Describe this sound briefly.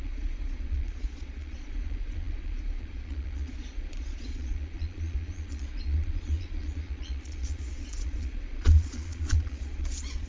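Card stock strips being handled and pressed down on a craft desk: faint paper rustles and light taps over a steady low rumble.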